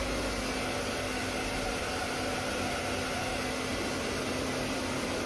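Corded handheld hot-air blower running steadily: a continuous rush of air over a constant motor hum, aimed at a statue.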